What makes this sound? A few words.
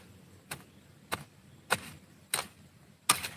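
dry grass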